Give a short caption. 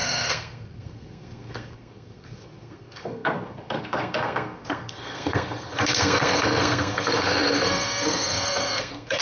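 Cordless drill-driver running in two steady runs.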